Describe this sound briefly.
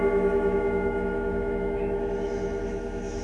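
Grandfather clock striking the hour: the last three slow strokes of ten o'clock, each a bell-like tone that rings on and fades, the final one dying away slowly.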